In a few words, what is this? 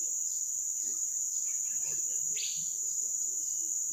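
insects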